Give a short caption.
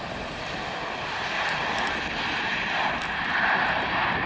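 Boeing 737-300's CFM56-3 turbofan engines on approach and landing.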